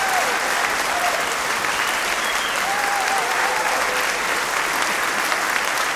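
Large audience applauding steadily, with a few faint cheers over the clapping.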